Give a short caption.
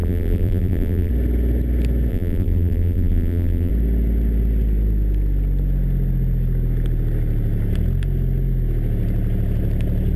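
John Deere Gator 855D's three-cylinder diesel engine running under load at a steady speed.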